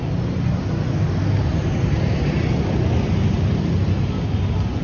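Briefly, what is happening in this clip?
Steady low rumble of heavy city road traffic, with cars, taxis and motorbikes running in the lanes close by.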